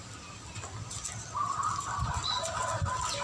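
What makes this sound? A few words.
bird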